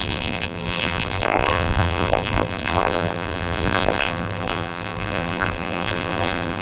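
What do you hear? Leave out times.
Small clicks and knocks as puncture-repair bits and wrappers are gathered up off the grass.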